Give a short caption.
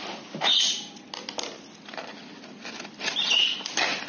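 Old varnished painted canvas being cut with a blade and ripped by hand.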